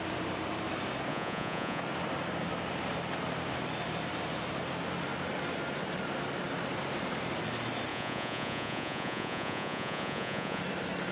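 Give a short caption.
Diesel engines of heavy earthmoving machinery, a Hitachi tracked excavator and a bulldozer, running steadily with little change in pitch.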